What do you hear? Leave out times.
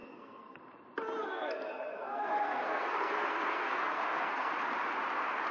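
Tennis rally on an indoor hard court.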